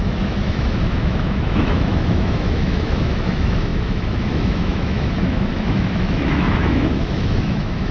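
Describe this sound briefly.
Wind noise from air rushing over a hang glider's wing-mounted camera microphone in flight: a loud, steady rush that swells in short gusts several times.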